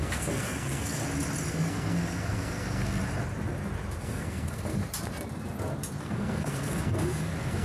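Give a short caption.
Diesel bus engine running, heard from inside the passenger cabin as a steady low rumble, with a couple of short knocks or rattles.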